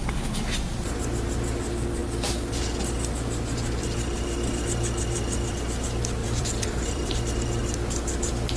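Bristle paintbrush scratching and dabbing liquid latex onto a small plastic bat skeleton's rib cage. Faint, with scattered light ticks over a steady low hum, and a few sharper clicks near the end.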